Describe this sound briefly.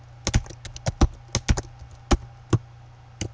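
Computer keyboard being typed on.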